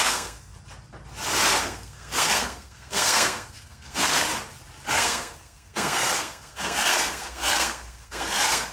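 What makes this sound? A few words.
scraping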